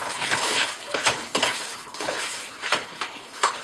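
A spoon stirring thick cooked pasta and melting cream cheese in a pressure cooker's inner pot, with irregular scrapes and knocks of the spoon against the pot.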